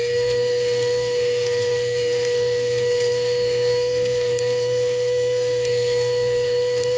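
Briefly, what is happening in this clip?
Wancle electric blade coffee grinder grinding dried habanero peppers to powder.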